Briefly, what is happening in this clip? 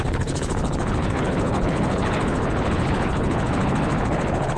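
Robinson R44 Raven II helicopter in flight, its rotor and engine making a steady drone with a fine rhythmic blade chop.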